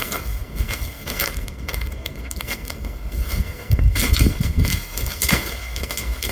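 Hooked chopping blade hacking at branches and brush, with rustling leaves and twigs. There are a few sharp cracks of the blade striking wood, loudest in the second half.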